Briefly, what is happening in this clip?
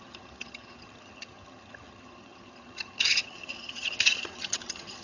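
Two small die-cast toy Batmobiles, a Tomica and a Hot Wheels, handled in the fingers.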